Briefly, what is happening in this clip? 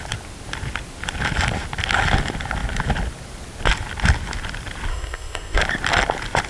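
Handling noise of a camera rubbing against fabric.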